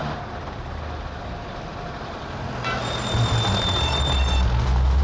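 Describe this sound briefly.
Diesel engine of a double-decker bus running at a steady low rumble.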